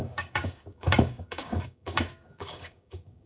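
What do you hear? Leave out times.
Electric mixer beating thick batter in a steel bowl, running steadily.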